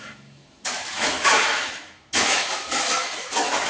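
An under-counter kitchen drawer sliding, with steel utensils rattling and clattering in it. The sound comes in two noisy stretches, about a second in and again just after the middle.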